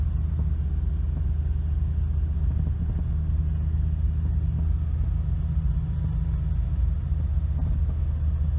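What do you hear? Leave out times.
Vehicle engine and road noise heard from inside the cab while driving, a steady low drone.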